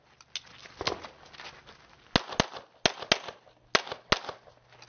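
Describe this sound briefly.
Pistol shots fired in quick strings of two to four, with short pauses between strings, as a shooter works through a practical shooting stage.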